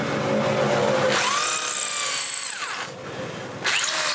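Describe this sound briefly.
Workshop tool sounds in turn. A drill press bores through a steel blank.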